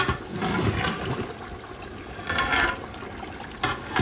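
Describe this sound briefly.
Mince curry bubbling in a large metal cooking pot as more mince is poured in and a long ladle stirs it, with a steady wet churning under several short clatters of the ladle against the pot.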